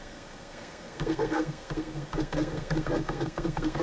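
Felt-tip marker writing on paper: a run of short, faint scratching strokes that start about a second in.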